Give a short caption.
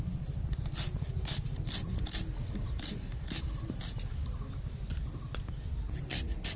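A knife cutting and peeling red onions held in the hand.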